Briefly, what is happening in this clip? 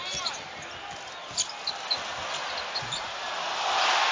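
Basketball bouncing on a hardwood court amid short squeaks and sharp clicks.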